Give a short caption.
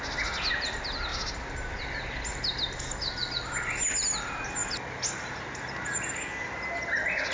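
Wild songbirds singing and calling, a Japanese tit among them: repeated high, quick downward-sweeping notes, with lower whistled notes in between.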